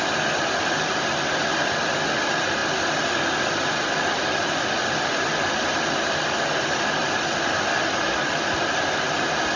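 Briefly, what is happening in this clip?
Planet X Jobsworth X2 canister gas stove's burner running with a steady hiss as it heats water in its pot toward the boil.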